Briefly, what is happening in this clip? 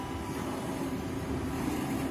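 LVD Strippit V20-1525 CNC turret punch press running through a program.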